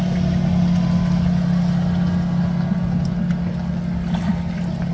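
A steady low engine drone with a constant hum, unchanging throughout.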